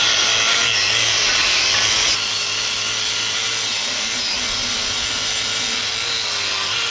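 Angle grinder running under load against a rusty steel front suspension cross member, cleaning off rust and weld slag: a steady hissing grind over the motor's hum, whose pitch wavers as the pressure changes. It drops a little in level about two seconds in.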